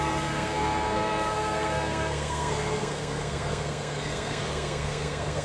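A horn sounds one long note with several pitches at once and stops about two and a half seconds in, over a steady low rumble and hiss.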